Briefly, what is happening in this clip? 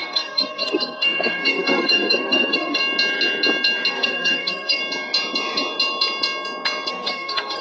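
Railroad grade-crossing warning bell ringing in fast, regular strokes, each a clanging tone at fixed pitches, signalling an approaching train.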